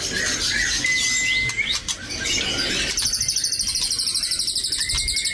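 Caged songbirds chirping and calling together, with a fast, high trill starting about two and a half seconds in and lasting a little over two seconds.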